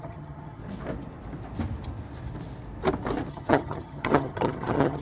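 Plastic radiator fan shroud being wiggled and worked loose, giving irregular clattering knocks that come more often in the second half.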